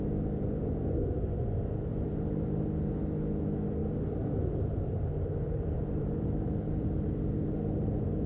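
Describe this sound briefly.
Sea-Doo Wake Pro 230 personal watercraft running at steady speed, its engine a constant drone heard from a camera on the bow, with spray from the hull hissing alongside.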